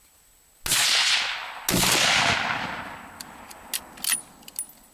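Two loud rifle shots about a second apart, each followed by a long fading echo, then a few faint clicks.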